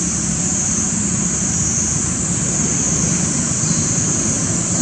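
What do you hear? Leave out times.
Steady outdoor ambience: a continuous high-pitched insect drone that wavers slightly, over a low, even rumble.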